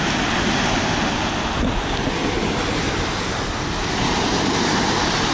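Ocean surf breaking and washing up the sand, with wind rushing on the microphone. A single short knock about one and a half seconds in.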